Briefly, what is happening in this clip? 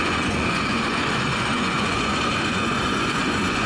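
Water-balanced cliff railway car running on its track: a steady rolling rumble and hiss from the wheels on the rails and the hauling cable, with a faint steady whine over it.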